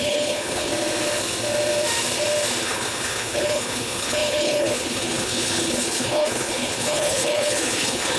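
Small electric bench saw running and cutting a curve in a thin piece of hardwood: a steady hiss, with a higher tone that comes and goes several times as the wood is fed into the blade.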